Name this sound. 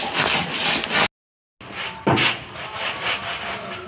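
grain rubbing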